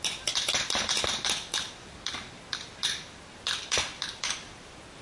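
Paintball markers firing: a quick string of about ten sharp pops, then single shots every half second or so until they stop about four seconds in.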